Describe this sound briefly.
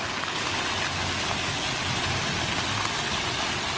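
Ground-level splash-pad fountain jets spraying up and splashing down onto wet paving: a steady, dense hiss of falling water.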